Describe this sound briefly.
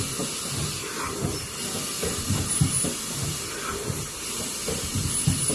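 Automatic KN95 mask production line running: a steady hiss and mechanical rumble.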